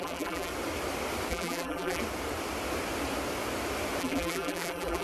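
Heavy tropical rain falling: a loud, steady hiss.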